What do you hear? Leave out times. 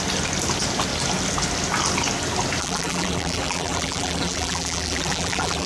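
Tripe stew in tomato sauce simmering in a pot on a gas stove, with small bubbles ticking and popping at the surface and a plastic spatula stirring through it. A steady low hum runs underneath.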